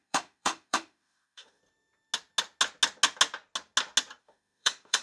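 Small hammer tapping on the thin 22-gauge sheet metal of a Porsche 356 backing plate, hammer-and-dolly work straightening a crushed-down area. Sharp metallic taps: four spaced blows, a pause of about a second, then a quick run of about six taps a second, and a few more near the end.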